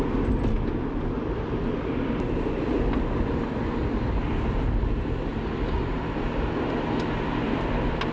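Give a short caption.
Steady car engine and road noise heard from inside the cabin of a moving car, an even low rumble with no sudden events.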